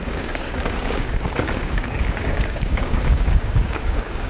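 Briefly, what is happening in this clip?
Mountain bike rolling fast down a rough trail.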